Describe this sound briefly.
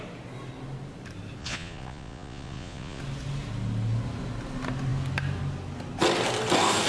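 Domestic straight-stitch sewing machine stitching thin fabric, running in two bursts.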